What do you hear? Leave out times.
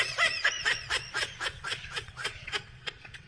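Laughter.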